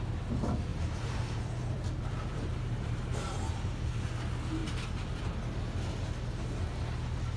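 Freight train of covered hopper cars rolling past: a steady low rumble of wheels on rail, with two brief sharper noises midway.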